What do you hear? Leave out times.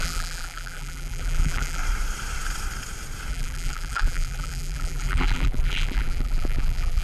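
Wind rushing and buffeting over the microphone of a downhill skier in motion, with skis hissing and scraping over packed snow and a few knocks.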